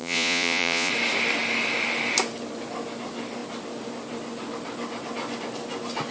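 Omega dripping atomizer's 0.2-ohm sub-ohm coil firing during a long draw: a hissing sizzle of about two seconds that ends with a click, followed by a soft exhale of the vapour. A steady low hum runs underneath.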